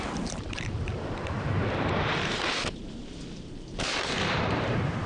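Three shotgun shots fired at ducks, the last two about a second apart, each trailing off in a noisy smear of echo.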